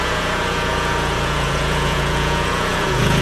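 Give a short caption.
Gas engine of an 8 gpm pressure washer running steadily.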